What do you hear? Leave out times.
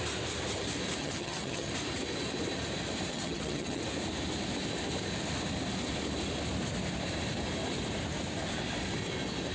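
Freight train's tank cars and covered hoppers rolling past: a steady rumble and clatter of steel wheels on the rails.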